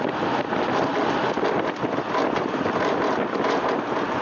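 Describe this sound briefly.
Wind buffeting the microphone over the running noise of a moving vehicle.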